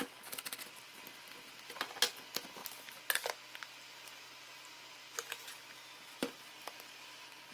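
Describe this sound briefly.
Workbench handling noise of a glow-plug igniter, metal tools and a plastic fuel bottle.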